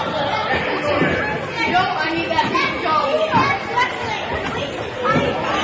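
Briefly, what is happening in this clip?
Indistinct overlapping voices of people talking in a large gymnasium, echoing in the hall.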